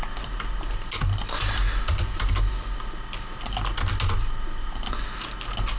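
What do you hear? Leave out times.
Computer keyboard being tapped in short, irregular runs of key presses, with dull low thuds among the clicks.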